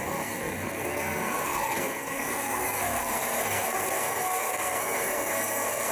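Reciprocating saw running steadily as it cuts through the sheet-steel rear of a kei truck.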